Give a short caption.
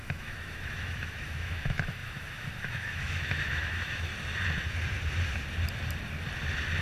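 Wind buffeting the microphone of a camera on a moving bicycle, a steady low rumble, with a fainter hiss that swells and fades and a few small clicks.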